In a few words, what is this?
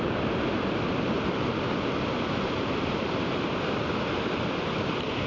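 ocean waves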